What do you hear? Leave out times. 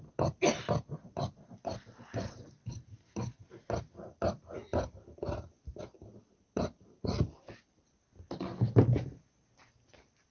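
Large tailor's shears snipping through heavy coat fabric on a table.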